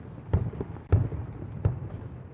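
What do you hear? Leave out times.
Fireworks display going off: an irregular run of bangs and crackling pops.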